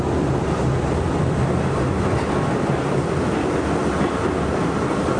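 Steady rumble of an R68 subway car running at speed, heard from inside the car: wheel and track noise with a deep drone underneath.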